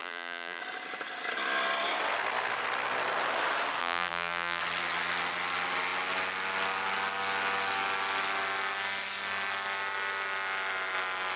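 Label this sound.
paramotor engine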